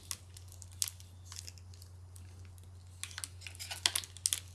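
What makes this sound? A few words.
plastic bag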